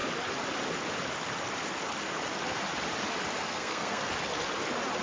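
Shallow rocky mountain stream rushing steadily over and between boulders.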